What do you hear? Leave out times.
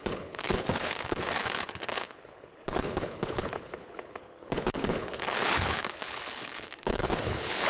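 Broekhoff Magnum P.I. 288-shot compound firework cake firing in rapid strings of shots, its aerial bursts crackling.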